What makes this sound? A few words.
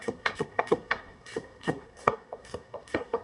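clicking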